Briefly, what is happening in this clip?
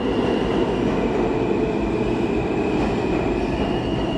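R160 subway train pulling into the station and braking to a stop: loud running noise with a whine that falls away as it slows.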